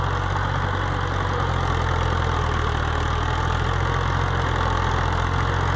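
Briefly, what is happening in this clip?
Old Fiat tractor's diesel engine running steadily under load, pulling a tine cultivator through cloddy ploughed soil.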